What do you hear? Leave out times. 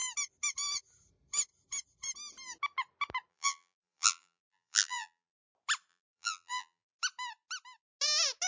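Squeaky dog toy squeezed again and again: short, high squeaks in quick irregular runs, each rising and falling in pitch.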